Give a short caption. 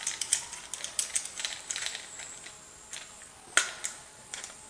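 Small clicks and scrapes of a tester screwdriver working a terminal screw on a plastic switch board, tightening a wire under the switch terminal.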